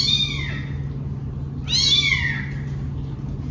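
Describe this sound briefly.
A kitten meowing over and over.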